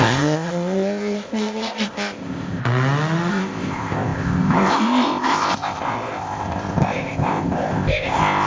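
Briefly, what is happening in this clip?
A drift car's engine revving hard.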